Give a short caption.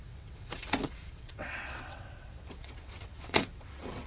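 Knife slitting the packing tape on a tall cardboard guitar shipping box.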